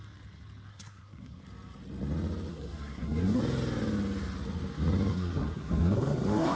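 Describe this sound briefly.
BMW E36 M3's straight-six engine, with a blown head gasket, idling steadily.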